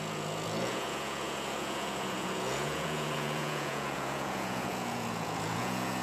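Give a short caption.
Yamaha Passola SA50 scooter's small two-stroke engine running, its revs rising and falling again and again as the throttle is blipped. It won't idle, which the owner puts down to dirt still in one of the carburettor jets.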